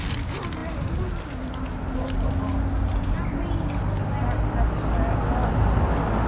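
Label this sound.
paper bag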